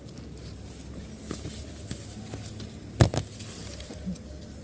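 Eggplant plants being handled while picking: faint rustling of leaves and stems with a few light ticks, and one sharp snap about three seconds in.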